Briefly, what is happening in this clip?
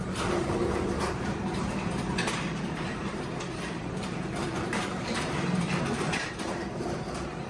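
Metal-working factory machinery: flywheel power presses run with a steady hum, under irregular metallic clanks and knocks of steel parts being pressed and handled.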